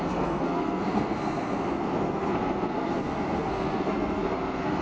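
Cairo Metro train car running, its steady loud noise heard from inside the carriage.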